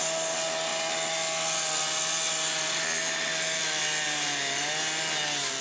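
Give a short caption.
Gas-powered rotary rescue saw cutting through corrugated sheet metal: a loud, steady grinding whine.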